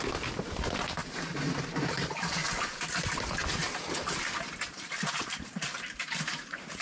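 Handling noise on an underwater fishing camera: dense, irregular knocking, scraping and rubbing as a hand works at it by the lens. It cuts off suddenly about six and a half seconds in, leaving quiet background.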